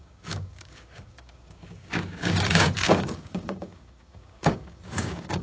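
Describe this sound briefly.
A metal scraper scraping old beeswax comb off a wooden beehive frame.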